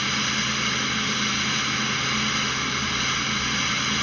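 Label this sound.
jet engine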